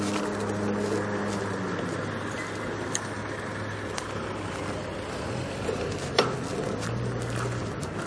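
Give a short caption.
Street riding on a bicycle.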